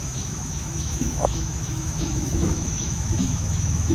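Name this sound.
insects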